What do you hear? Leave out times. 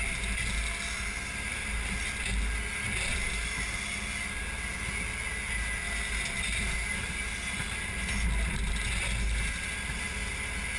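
Case 580 Super M backhoe's diesel engine running.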